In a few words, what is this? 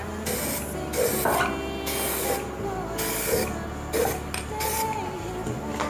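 spray can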